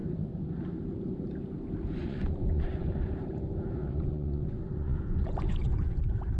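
Wind buffeting the microphone and water against a kayak hull, under a steady low hum; a few sharp clicks and knocks come in the second half as the level rises.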